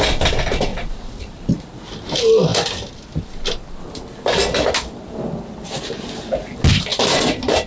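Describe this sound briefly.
A string of sudden thuds and crashes, like things being struck and broken.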